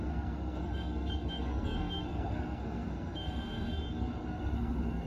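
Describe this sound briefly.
Diesel engine of a JCB backhoe loader running steadily as its rear bucket digs into a soil pile, with a dump truck's diesel idling alongside. The sound is steady and low.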